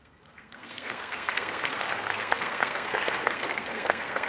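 An audience applauding with many hands clapping together. The clapping starts about half a second in and swells over the next second.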